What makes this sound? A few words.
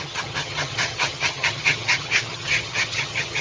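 fish scaling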